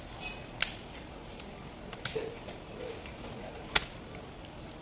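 Sharp clicks and taps of a screwdriver and fingers on a laptop's metal keyboard plate and plastic chassis during disassembly. The loudest click comes about four seconds in, another about a second in, with a few lighter ticks in between, over steady background noise.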